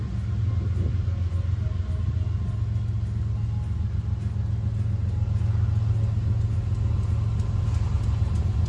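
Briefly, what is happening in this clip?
Freight train passing close by: diesel locomotives giving way to covered hopper cars rolling past, a loud steady low rumble.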